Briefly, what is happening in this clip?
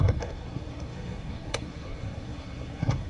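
Plastic clicks and rattles of wiring-harness connectors being unplugged from the back of a car's instrument cluster: a few scattered clicks.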